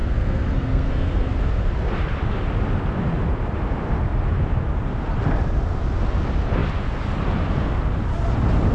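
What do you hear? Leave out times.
Airflow rushing over the microphone of a camera mounted on a flying paraglider: a loud, steady wind roar with a few brief gusty swells.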